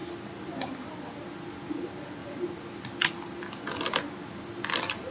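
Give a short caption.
Clicks of a computer mouse and keyboard while working at a computer, about a dozen irregular taps, some in quick pairs and small clusters, over a faint steady hum.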